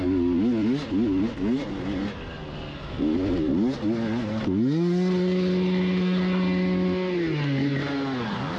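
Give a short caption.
Several dirt bike engines revving and changing pitch over one another.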